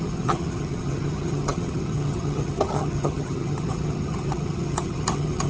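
Scattered light clicks and ticks of an Intel NUC mini PC's sheet-metal drive cage and case being handled as the cage is worked loose, about seven in six seconds, irregularly spaced, over a faint steady hum.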